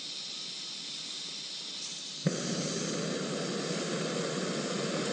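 Small canister gas stove being lit: gas hisses from the open burner, with a click near the start. About two and a half seconds in, the burner catches with a sudden pop and then runs steadily, louder and lower than the hiss.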